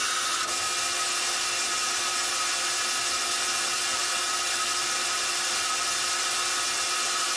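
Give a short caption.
Citizen Cincom L12 VII Swiss-type CNC lathe running while it machines a brass part: a steady hiss with several constant whining tones.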